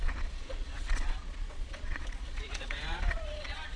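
Footsteps of several people on a hard outdoor staircase, short footfalls about every half second, with a person's voice briefly near the end.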